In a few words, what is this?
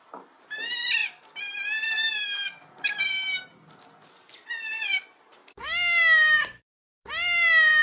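cat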